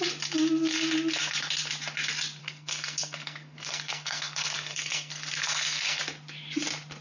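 Foil wrapper of a Pokémon TCG booster pack being torn open and handled, giving a dense run of crinkles and crackles over a steady low hum.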